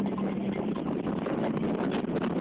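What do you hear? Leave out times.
Vehicle driving over sand, its engine running steadily under loud wind buffeting the microphone.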